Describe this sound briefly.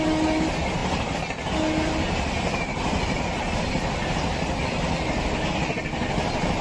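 Electric-hauled Indian express train running through a station at high speed.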